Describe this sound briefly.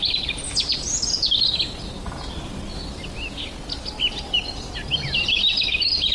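Birds calling.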